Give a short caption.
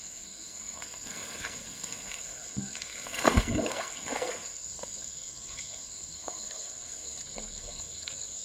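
Steady, high-pitched drone of rainforest insects.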